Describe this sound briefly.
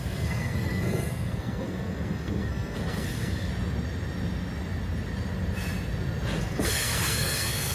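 Conrail freight train's autorack and tank cars rolling past on curved track: a steady rumble of wheels on rail.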